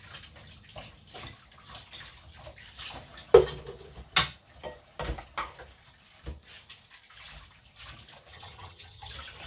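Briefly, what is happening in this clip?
Dishes and cutlery being washed by hand in a kitchen sink: crockery and utensils clinking and knocking against each other, with water splashing between. Several sharp clinks stand out.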